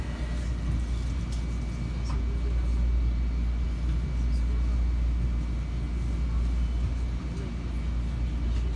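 Interior noise of a Metro-North M7 electric railcar under way: a steady low rumble of the running gear, with a faint high whine and a few light clicks.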